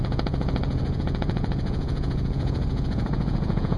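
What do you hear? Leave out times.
Helicopter in flight with its doors off: steady rotor and engine noise mixed with wind rushing through the open cabin.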